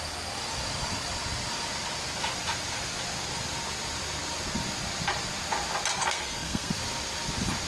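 Steady background hiss with a faint high whine, broken by a few light metallic clicks and taps as gloved hands handle the nuts and bolts on a snowplow mounting bracket; the loudest taps come in a quick cluster about six seconds in.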